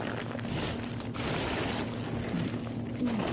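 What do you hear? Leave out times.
Plastic bags crinkling and rustling as they are handled and pulled about.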